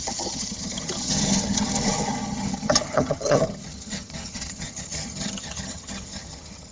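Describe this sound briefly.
Ribeye steak sizzling on a hot cast-iron kamado grate as flaming bacon fat drips onto it from a flambadou, louder at times.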